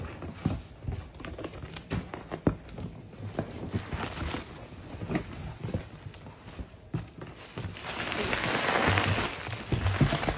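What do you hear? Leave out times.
Cardboard box being opened and its bubble-wrap packing handled: scattered crackles and clicks.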